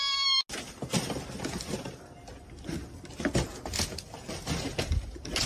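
Long-haired orange kitten ending one long, steady meow that cuts off abruptly under half a second in. Then scattered clicks and knocks as a payphone handset is lifted and swung.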